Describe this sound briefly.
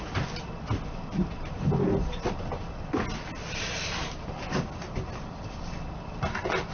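Prizm and Optic basketball trading cards being handled and sorted by hand: scattered sharp clicks and taps.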